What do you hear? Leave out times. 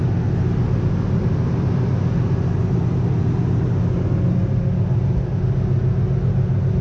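Steady low drone of a ship's engine-room machinery, with a few held hum tones and no change in level.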